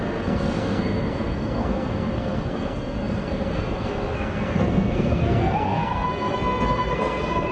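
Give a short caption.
R142A subway train pulling out of the station.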